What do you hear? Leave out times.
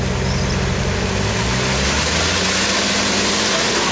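Off-road SUV engines working under load in deep mud and water.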